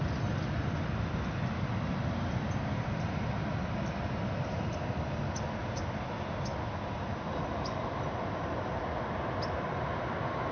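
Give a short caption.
Airbus A380 on final approach.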